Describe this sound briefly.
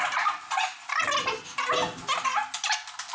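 Sped-up, filtered sound of a large panel being hauled up a stairwell: squeaky, chattering, high-pitched voice fragments mixed with rapid knocks and scrapes, thin with no low end.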